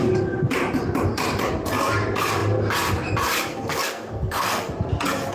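Repeated short scraping strokes of a hand tool against a corbel ornament, about two a second and uneven in timing.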